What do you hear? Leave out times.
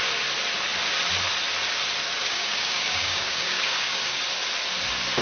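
Velveted beef strips deep-frying in hot oil in a wok: a loud, steady sizzle as the pieces are stirred and broken up with a wire spider skimmer.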